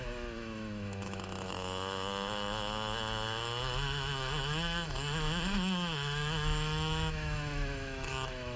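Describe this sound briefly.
Racing kart engine heard from on board at full race pace, its pitch climbing steadily along each straight and falling sharply under braking for the corners, several times over. A high rasp over the engine note drops out each time the throttle is lifted.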